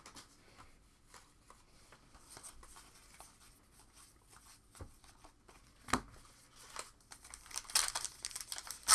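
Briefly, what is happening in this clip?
Trading-card pack wrappers crinkling and tearing as packs are opened, with a light rustle of cards being handled.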